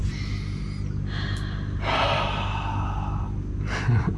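A person's breathy sighs and exhales of contented relief at being home, over a steady low hum. A short laugh comes near the end.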